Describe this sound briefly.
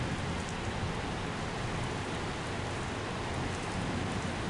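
Heavy rain pouring steadily during a thunderstorm, with thunder rumbling low underneath.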